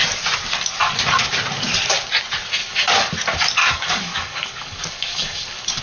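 A beagle-mix puppy and a pit bull mix dog play-wrestling, panting and scuffling with irregular short noises, the loudest a sharp burst about three seconds in.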